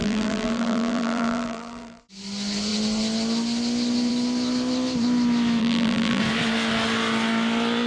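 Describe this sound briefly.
BMW S1000RR's inline-four engine running hard, revs climbing steadily and dropping sharply several times as it changes gear.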